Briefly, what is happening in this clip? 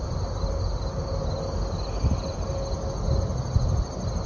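Field insects, crickets or similar, trilling in a steady high-pitched pulsing chorus over a constant low rumble on the microphone.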